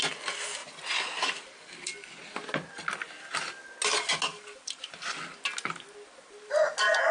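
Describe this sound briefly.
Metal spoon scraping and clinking against an aluminium cooking pot as stew is ladled out.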